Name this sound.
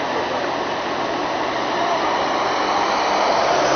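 bus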